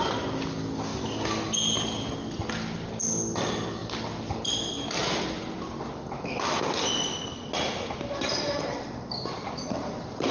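Badminton rally: a shuttlecock struck back and forth with rackets, sharp hits at irregular intervals mixed with footfalls and short high squeaks of shoes on the court floor, echoing in a large hall.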